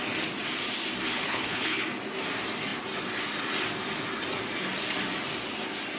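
Water spraying from a handheld hose nozzle onto a wet dog's coat and into a stainless steel tub: a steady hiss that swells and eases as the spray moves.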